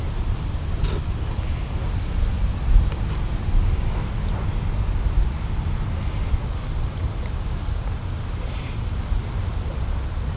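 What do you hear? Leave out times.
Scattered small clicks, taps and handling noises, as of copper wire being wrapped and bent around a bonsai trunk, over a steady low rumble. A faint high tick repeats steadily throughout.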